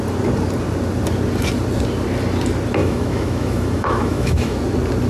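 Kitchen knife cutting potato wedges on a cutting board: a few short, sharp taps of the blade on the board, the loudest just past the middle, over a faint low hum.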